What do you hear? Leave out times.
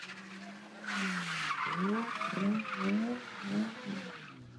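BMW E30 rally car sliding through a tight corner: a burst of tyre skid.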